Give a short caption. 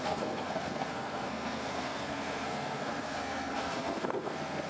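Komatsu D61PX crawler dozer's diesel engine running steadily.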